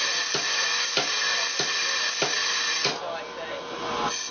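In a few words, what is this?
power hammer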